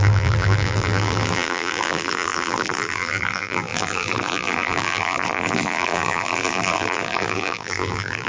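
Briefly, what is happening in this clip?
Chicken karahi simmering in its juices and ghee in a wide iron wok over a wood fire: a steady bubbling and sizzling made of many fine crackles.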